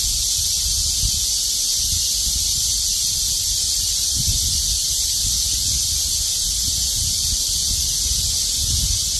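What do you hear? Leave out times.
Cicadas calling in chorus.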